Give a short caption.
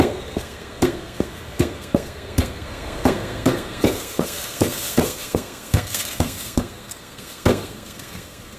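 Cleaver chopping braised pig tails on a plastic cutting board.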